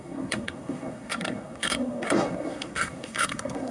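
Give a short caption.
A pointed tool scratching and nicking the plastic side of a model freight car to distress it: a run of short, irregular scrapes and clicks.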